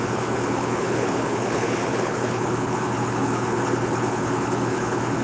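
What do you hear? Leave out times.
Fire engine's engine running steadily at idle, a constant low drone with no change in speed.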